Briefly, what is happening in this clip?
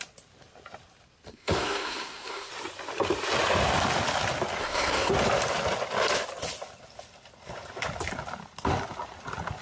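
Leaves and branches rustling and crackling as they are handled, with scattered sharp snaps and knocks.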